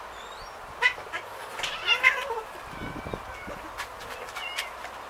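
Domestic cats meowing: a few short meows clustered about one and a half seconds in, with sharp clicks and taps scattered around them.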